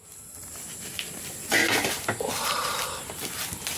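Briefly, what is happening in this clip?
A ladle and a stainless steel tray clattering as a boiled beef head is lifted from the pot onto the tray.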